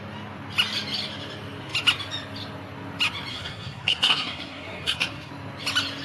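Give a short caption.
Crimson-bellied conures calling: a running series of short, sharp chirps and squawks, coming in quick clusters at times, over a low steady hum.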